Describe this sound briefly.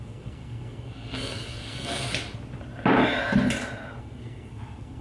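Small clicks, taps and clinks of makeup containers and tools being handled.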